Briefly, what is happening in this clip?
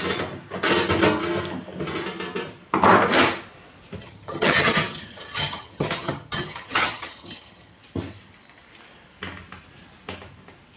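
Sheet-metal shield cover being worked loose and lifted off the analog section of an HP 3455A voltmeter.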